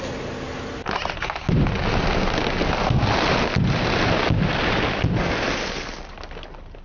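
Car tyre rolling over a row of sealed snack packets: dense crunching of crisps with several sharp pops as the bags burst, fading out near the end.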